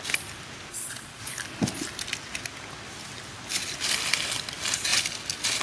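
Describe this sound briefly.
Dry leaves crackling and rustling as long-tailed macaques move over and handle them.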